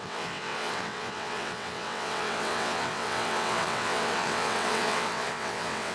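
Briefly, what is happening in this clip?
KiHa 200 diesel railcar pulling out under power, its engine note shifting in steps as it gathers speed.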